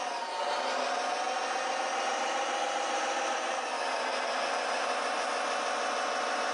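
Steady electric-motor whir of a radio-controlled model truck's drive as it hauls a low-loader trailer, with a brief dip in pitch and level about half a second in.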